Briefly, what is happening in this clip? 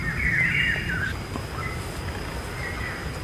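Birds singing in several runs of quick chirping notes, over a thin steady high-pitched whine.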